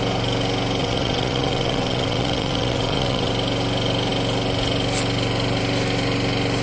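An engine running steadily at a constant speed, a continuous unchanging hum.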